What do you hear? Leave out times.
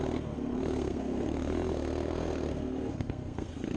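Coleman CT200U minibike's small single-cylinder four-stroke engine running under throttle while riding over dirt, its pitch rising and falling as the revs change.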